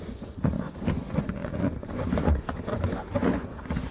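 Scattered light clicks and knocks of hands handling parts while a rear light cluster is fitted to a car, with a sharper click about a second in and a few knocks together near the end.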